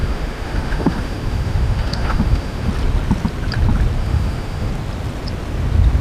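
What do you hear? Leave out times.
Muffled underwater sound from a diver.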